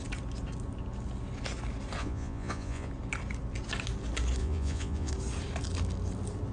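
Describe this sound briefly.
A thin sheet of edible paper being folded by hand into a paper airplane, close to the microphone: soft, scattered paper crinkles and crackles as it is creased.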